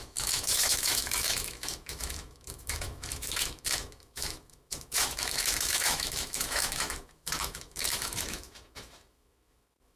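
Foil wrapper of a Panini Prizm Premier League hobby pack crinkling and tearing as it is ripped open by hand, in several crackly bursts with short pauses between them.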